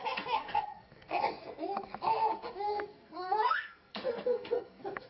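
Baby laughing in a run of short, high bursts, with a rising squeal a little past halfway.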